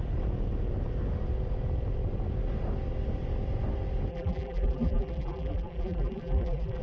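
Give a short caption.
Kawasaki Ninja 250's parallel-twin engine through a BEET Nassert Evolution Type II black titanium slip-on muffler, running under way at a fairly steady speed.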